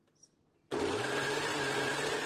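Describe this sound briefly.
A few plastic clicks and knocks as the lid is pressed onto a Kenwood food processor's blender jug.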